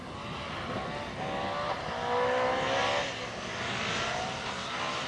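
Opel Adam rally car's engine revving up under acceleration, with a gear change about two and a half seconds in, after which the revs climb again. A steady hiss of tyre spray from the wet track runs underneath.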